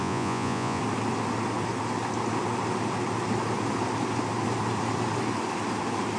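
Creek water rushing steadily through a breach in a beaver dam.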